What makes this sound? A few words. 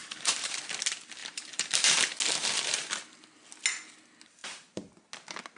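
knife chopping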